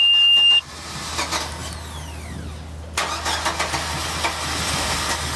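A Glastron 185 runabout's engine starting with the key while the dash warning buzzer sounds a steady high tone; the buzzer cuts off about half a second in as the engine catches. The engine then runs steadily at idle.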